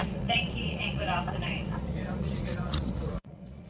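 Steady low rumble of a Queensland Rail Tilt Train running, heard from inside the passenger carriage, with faint voices over it. The sound cuts off abruptly about three and a half seconds in and gives way to a quieter background.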